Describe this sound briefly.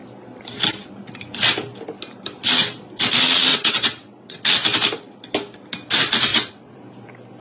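Light clicks and knocks of metal water-pump parts being fitted together.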